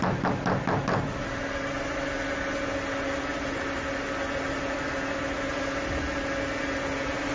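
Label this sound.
dumpster knock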